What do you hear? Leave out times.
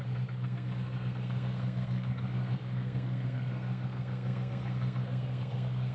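1550 rice combine harvester's engine running steadily as the machine drives along the road, a loud, even low drone.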